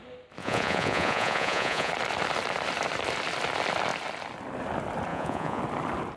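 Heavy rain pouring down onto waterlogged muddy ground, a dense, loud hiss that starts abruptly about half a second in. It eases a little partway through and stops suddenly near the end.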